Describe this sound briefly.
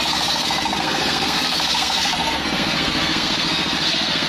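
Horizontal single-cylinder diesel engine running steadily with a fast, even knocking beat, driving a circular saw blade that rips through a teak log, with a steady high sawing noise over the engine.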